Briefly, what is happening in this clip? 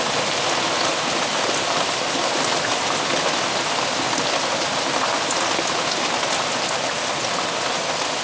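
Steady heavy rain falling on garden leaves and lawn, an even hiss peppered with sharp ticks of individual drops. It eases slightly over the stretch.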